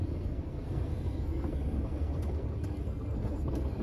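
Steady low rumble of a car on the move, engine and road noise heard from inside the cabin.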